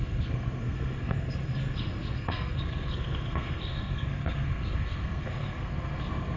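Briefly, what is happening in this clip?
A basketball bouncing on an outdoor asphalt court, heard from a distance as sharp separate slaps.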